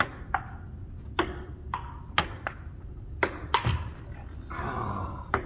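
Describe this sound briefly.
Table tennis rally: a celluloid ball clicking sharply off paddles and table, about a dozen quick hits in uneven pairs.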